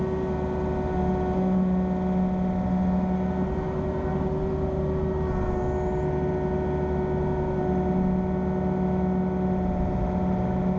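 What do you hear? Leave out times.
Excavator engine running steadily, heard from inside the closed cab while the grapple is being worked, with a low droning tone that comes and goes several times.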